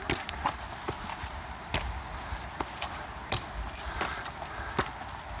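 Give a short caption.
Footsteps climbing stone steps.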